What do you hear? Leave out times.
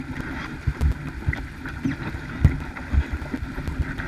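Wind buffeting the microphone in irregular low thumps over the steady rush of water along the hull of a sailboat under way.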